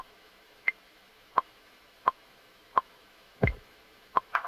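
Maschine Plus metronome clicking steadily, about 86 beats a minute, with a higher click on every fourth beat. Near the end, low drum hits come in alongside the clicks.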